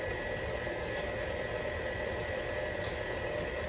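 KitchenAid stand mixer running steadily at an even speed as its flat beater turns through pound cake batter, with a thin steady whine over the motor hum.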